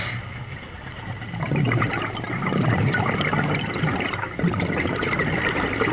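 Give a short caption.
Scuba diver breathing through a regulator underwater.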